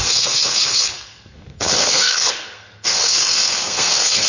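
Compressed-air blow gun hissing in bursts as it blows packed dirt out of the bolt holes of a tractor PTO housing. One blast trails off about a second in, a short blast follows near two seconds, and a longer one starts about three seconds in.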